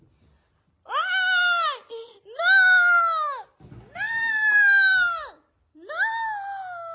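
Young pet macaque screaming: four long, high calls about a second apart, each rising and then falling in pitch, the last one fainter.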